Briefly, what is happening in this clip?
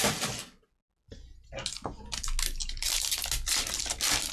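Foil wrapper of a Panini Prizm basketball retail card pack being crinkled and torn open by hand.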